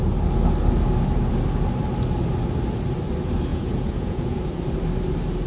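A steady low rumble, even in level with a slight swell about half a second in.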